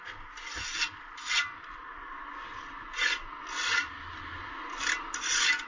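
A hand tool scraping over brickwork in about six short, irregularly spaced strokes.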